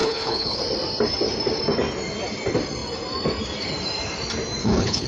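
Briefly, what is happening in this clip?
Express train's wheels and brakes squealing as it slows into a station.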